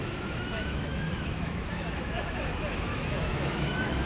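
Street ambience dominated by a double-decker bus's engine running as it drives past, with a faint whine that rises slowly in pitch, over distant voices of passers-by.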